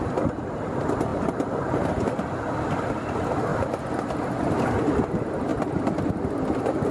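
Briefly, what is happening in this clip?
Miniature railroad train rolling along the track, heard from aboard a riding car: a steady rumble of the cars with frequent small clicks and rattles of the wheels on the rails.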